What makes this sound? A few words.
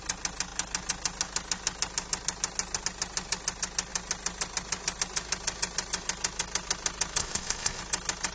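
diesel engine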